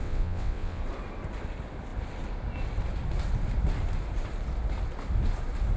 Huangpu District, Shanghai - Walking through the old house
Walking in the roadway in the community, Old area is about to be demolished, Walking in the narrow old residential shuttle, Binaural recording, Zoom H6+ Soundman OKM II